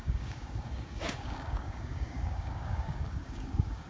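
Low, gusty rumble of wind buffeting the microphone, with one sharp click about a second in.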